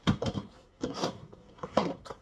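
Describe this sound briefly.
Clear plastic packaging crinkling and rustling as small doll accessories are gathered up and put back into a cardboard box.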